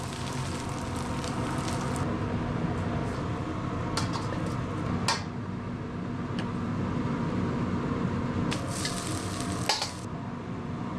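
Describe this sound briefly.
High-flame wok burner running steadily under a wok while a metal ladle tosses and scrapes fried rice, with sizzling and sharp clinks of the ladle against the wok.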